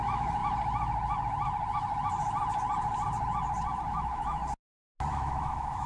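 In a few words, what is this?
siren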